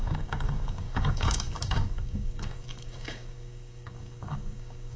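Light metallic clicks and taps of a hand tool and small parts working on a VW manual transmission's reverse shift linkage, with one sharper clink about one and a half seconds in and fewer clicks in the second half.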